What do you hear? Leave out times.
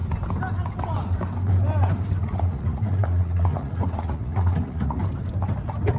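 Hooves of a horse pulling a carriage, clip-clopping steadily along the path.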